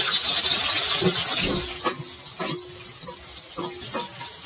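Sliced onions sizzling in hot oil in a large metal cauldron, a loud hiss that falls away about two seconds in. Then a few light metallic clinks, some with a short ring.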